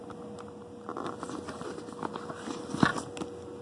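Handling noise as a candlepin bowling ball is lifted out of its divided carrying bag: light rustling and small clicks, with one sharper knock about three seconds in, over a faint steady hum.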